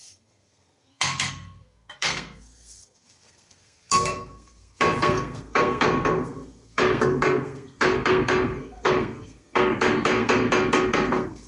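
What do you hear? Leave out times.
A hand working hard against a glazed ceramic wall tile as it is set.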